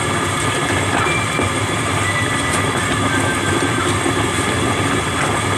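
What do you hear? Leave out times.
Water at a rolling boil in a stainless steel pot, with a steady bubbling hiss.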